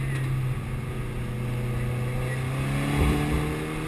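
Subaru Impreza WRX STI's turbocharged flat-four engine under load, heard from inside the cabin, with a steady low drone. About three seconds in there is a brief jolt, after which the engine note climbs.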